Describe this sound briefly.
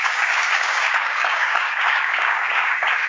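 Audience applauding in an auditorium.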